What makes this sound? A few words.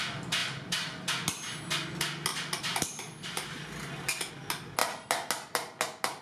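hammer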